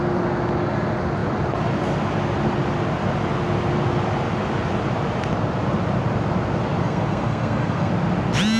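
Steady hum of an MTR M-Train standing at an underground platform. Near the end, a loud door-closing warning buzzer starts, a single held tone that rises slightly as it begins.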